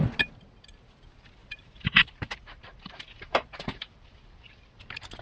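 Small metal parts clicking and clinking as a clutch release fork's spring-steel retaining clips are fitted onto the throwout bearing by hand. The clicks are scattered and irregular, with a sharp pair about one and a half seconds in.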